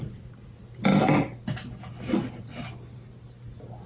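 A knife cutting through a raw seed potato: a short crunch about a second in, then a fainter one a little over two seconds in.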